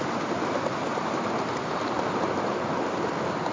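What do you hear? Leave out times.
Gauge 1 model train rolling past close by on its garden track, the wheels of its goods wagons running on the rails in a steady rolling noise.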